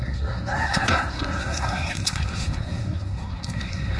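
A rooster crowing about a second in, with further short chicken calls after it, over water dripping and pouring in a pot as dressed chickens are handled. A sharp tap comes during the crow.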